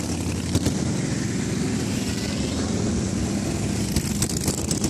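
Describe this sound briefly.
A long column of cruiser and touring motorcycles riding past at low speed, their engines making a continuous loud rumble, with a few short sharp cracks standing out from it.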